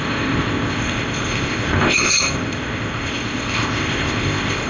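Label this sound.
frying pan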